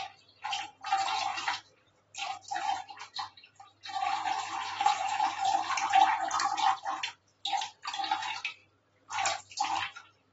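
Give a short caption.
Cats lapping water from a plastic bucket: on-and-off bursts of quick wet lapping and small splashes.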